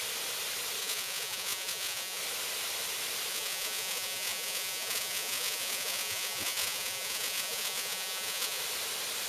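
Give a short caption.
Small waterfall pouring into a river pool, a steady rush of water.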